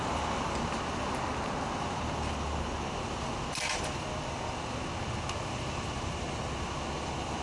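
Steady street traffic noise, with one short, sharp noise about three and a half seconds in.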